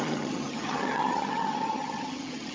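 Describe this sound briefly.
Electric motor and gearbox of a scale RC rock crawler whining as it drives through shallow water, with the pitch rising and falling with the throttle several times.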